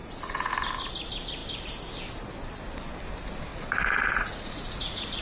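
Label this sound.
frog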